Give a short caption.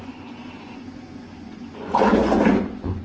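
Electric motor and propeller of a homemade RC boat run from the transmitter in a bathtub: a few short whirs.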